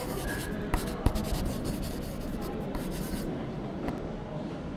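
Pen scratching across paper in quick strokes with small ticks, as in handwriting, stopping about three and a half seconds in.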